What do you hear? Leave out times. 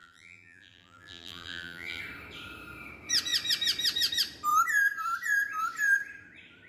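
Caged black-throated laughingthrush (poksay hongkong) singing.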